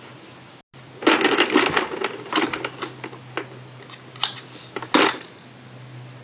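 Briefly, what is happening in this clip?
Plastic toys on a baby's activity jumper clattering and rattling as they are handled: irregular runs of clicks and clacks.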